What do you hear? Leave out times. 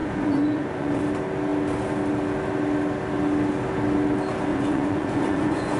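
Textile waste tearing machine running steadily.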